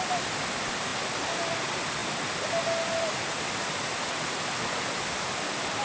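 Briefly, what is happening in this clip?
Steady rush of running water.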